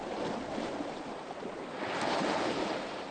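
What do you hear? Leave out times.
Small waves washing onto a sandy beach: a steady hiss of surf.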